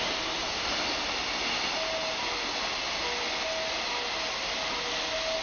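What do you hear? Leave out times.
Trains running through a station: the steady rumble and rail noise of rolling wheels as a freight train passes on the far tracks and an electric train approaches. Short beeping tones at two or three pitches come and go irregularly over it.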